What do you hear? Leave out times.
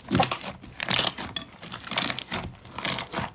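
Hands kneading and pressing a large mass of pink fluffy slime, giving a dense, irregular crackling.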